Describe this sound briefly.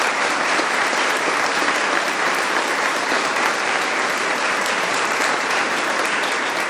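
A large audience applauding steadily.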